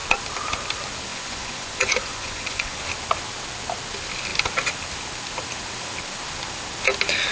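A handful of sharp clicks and knocks, one about half a second in, a double knock a little later, a few small taps and another loud click near the end, over a steady hiss.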